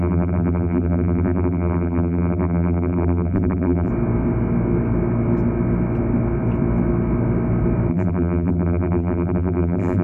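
A steady mechanical or electrical hum made of many constant tones, unchanging throughout, with a few faint, sharp clicks over it.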